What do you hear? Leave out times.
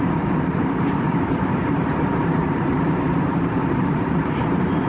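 Steady cabin noise of an Airbus A321-231 in climb, heard inside the cabin: its IAE V2500 turbofans and the airflow make an even, low drone, with a faint steady whine running through it.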